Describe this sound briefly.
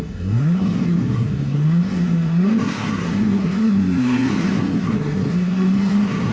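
A 2010 Holden Commodore SS ute's 6.0-litre L98 V8 petrol engine idling steadily.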